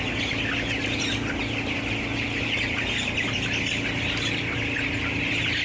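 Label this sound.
chickens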